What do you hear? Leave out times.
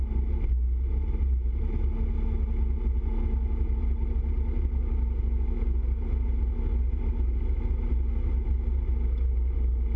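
Motorcycle engine running steadily at highway cruising speed, under heavy wind rumble on the bike-mounted microphone.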